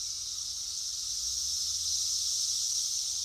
Sedgwick Ave, Gettysburg, PA, USA - Cicadas Brood X 2021
Brood X Cicadas 05 May 2021, recorded near Little Round Top in the Gettysburg National Military Park.
The insects were active and loud. There was some distant traffic which was mostly drowned out by the cicadas.
Sound Devices MixPre-3 v2.
AT 3032 omni mics spaces about 2 meters with Roycote baseball wind covers and fur over that.